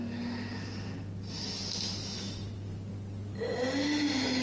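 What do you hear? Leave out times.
A person's breathing and wordless vocal noises.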